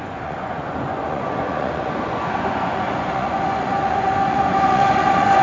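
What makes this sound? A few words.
freight train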